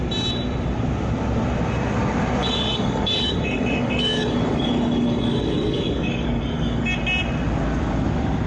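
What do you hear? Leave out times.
A convoy of large diesel farm tractors driving past, engines running steadily low. Horns honk.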